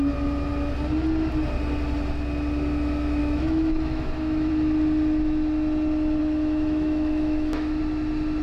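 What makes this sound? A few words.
tow truck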